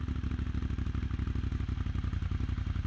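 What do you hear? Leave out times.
Ducati Monster 1200S's 1198 cc L-twin engine breathing through a full Termignoni carbon exhaust with the diffusers fitted ("quiet mode"), starting up and idling.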